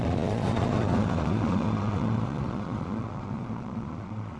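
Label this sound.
car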